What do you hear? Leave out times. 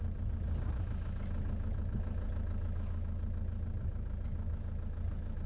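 A motorboat's engine (Rhea 750 Timonier) running steadily, a low even hum with no change in pitch.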